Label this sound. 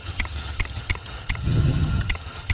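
mouse click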